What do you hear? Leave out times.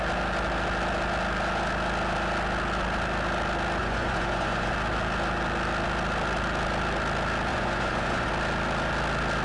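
Vehicle cruising at steady motorway speed: a constant engine drone with road and wind noise, its pitch and loudness unchanging throughout.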